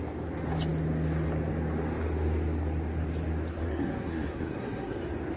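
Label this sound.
engine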